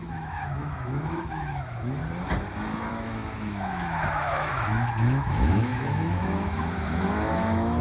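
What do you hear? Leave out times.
Striker kit car's 1600cc Vauxhall four-cylinder engine revving up and falling back over and over as it is thrown through tight turns and spins. Its tyres squeal and skid several times.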